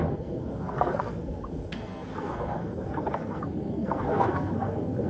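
Low, muffled underwater rumble with a few short, irregular swishes and gurgles.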